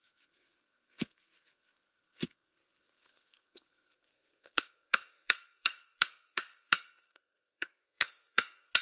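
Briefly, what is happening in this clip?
Hatchet blows on wood, chopping and notching logs and poles: single sharp knocks at uneven intervals.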